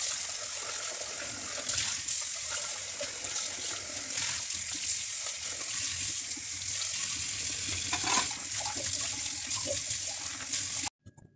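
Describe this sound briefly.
Kitchen tap running onto a metal pot in a stainless steel sink as the soap is rinsed off.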